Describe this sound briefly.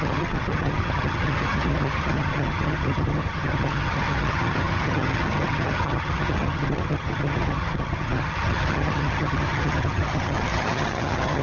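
Wind buffeting on the camera microphone over tyre and road noise of a car driving at highway speed.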